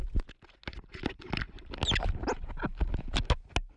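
Irregular clicks, taps and scrapes of an action camera and its mount being handled and turned around on a kayak deck.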